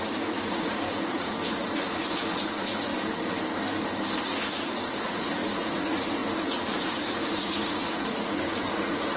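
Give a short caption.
Shower running steadily, its spray of water pouring down without a break.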